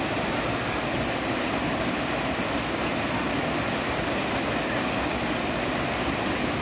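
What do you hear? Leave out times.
Small waterfall pouring off a rock ledge into a shallow pool: a steady, unbroken rush of falling water.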